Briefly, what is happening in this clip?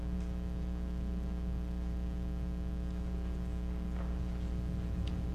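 Steady electrical mains hum, a stack of even buzzing tones with no change in pitch.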